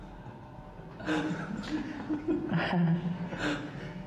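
Short bursts of chuckling laughter, starting about half a second in.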